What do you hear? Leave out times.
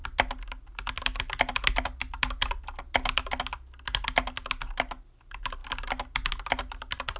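Rapid, light tapping and clicking on a hard surface, irregular and nearly continuous, with a few short pauses, over a faint steady hum.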